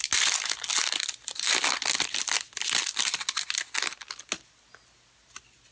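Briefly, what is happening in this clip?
Plastic wrapper of a trading card pack being torn open and crinkled as the cards are pulled out.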